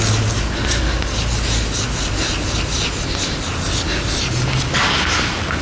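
Chalk writing on a blackboard: faint, scattered scratches and soft taps as words are written out.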